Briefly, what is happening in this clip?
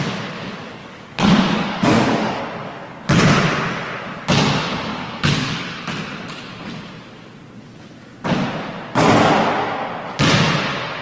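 Basketball bouncing on a hardwood gym floor.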